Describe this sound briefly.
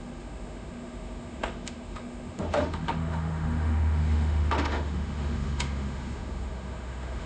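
Sharp metal clicks and clinks from parts being worked by hand on a Kubota BX23S compact tractor.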